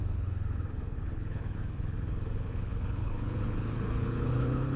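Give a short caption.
Kawasaki Vulcan S's 649 cc parallel-twin engine under way at road speed.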